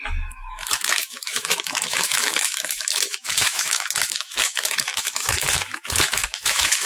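Tough plastic snack wrapper crinkling and tearing as it is slit open with a razor blade and pulled apart: a dense run of irregular crackles.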